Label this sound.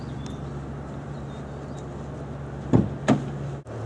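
hum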